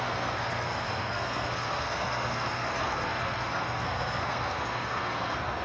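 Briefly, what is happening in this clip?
Steady highway traffic noise, an even wash with no break.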